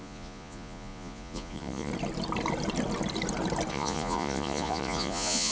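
Underwater ambience: bubbling with a scatter of small clicks and crackles, growing louder from about a second in. Near the end a steady high hiss comes in.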